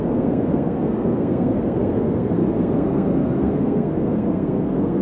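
Wind blowing steadily: a low, even rush with no gusts or whistling.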